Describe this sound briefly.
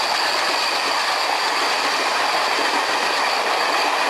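A long passenger train rolls past close by, hauled by a WDM3A diesel locomotive with an ALCO engine, its coach wheels clattering over the rail joints.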